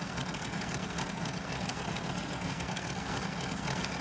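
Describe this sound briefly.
B-25 Mitchell bomber's Wright R-2600 Twin Cyclone radial engine running steadily with the propeller turning.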